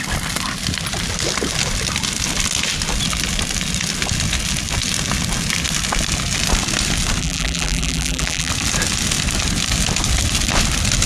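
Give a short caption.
Bonfire of scrap lumber and pallets crackling, with sharp, irregular pops over a steady hiss.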